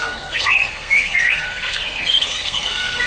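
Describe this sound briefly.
Birds chirping and calling in short rising and falling phrases, with a brief steady note at one pitch repeated over and over; faint natural ambience.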